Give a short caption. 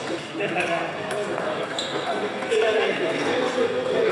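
Table tennis ball clicking off bats and the table in quick, irregular hits during a rally, over a steady babble of voices in a large echoing hall.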